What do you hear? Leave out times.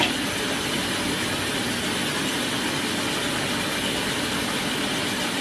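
Steady kitchen hiss and low hum.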